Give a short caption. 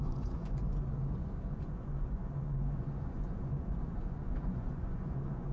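Car cabin noise while driving: a steady low rumble of engine and tyres on the road, with a few faint clicks.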